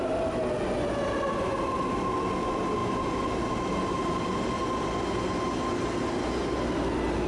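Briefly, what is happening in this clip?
BART rapid-transit train braking to a stop at the platform.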